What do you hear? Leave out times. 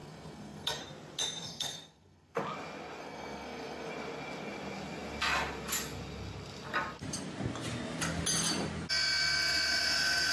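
A few sharp metallic knocks and clicks.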